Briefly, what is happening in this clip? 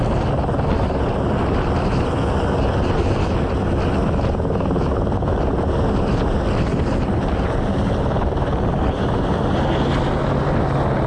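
Airbus H125 helicopter working close overhead on a sling lift: loud, steady rotor and turbine noise.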